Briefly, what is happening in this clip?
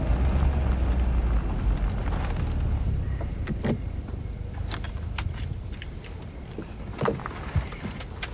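Car road and engine rumble heard inside the cabin as the car slows and pulls over.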